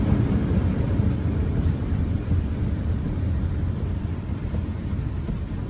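Steady low rumble of a car in motion, heard from inside the cabin: engine and tyre noise on a wet road.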